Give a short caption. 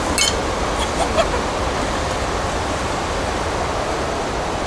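Steady rushing noise.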